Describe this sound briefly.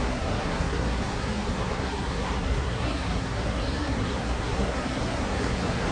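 Steady rushing background noise, heaviest in the low end.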